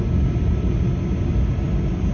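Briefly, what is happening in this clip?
Jet airliner engines running with a steady low rumble.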